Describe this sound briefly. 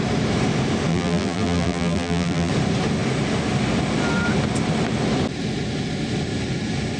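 Jet airliner cabin noise heard beside the wing engine during descent: a steady rush of engine and airflow with a low hum.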